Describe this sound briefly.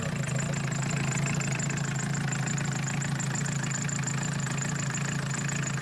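Tata Indica's four-cylinder diesel engine idling steadily. It is revved in a few short blips early on.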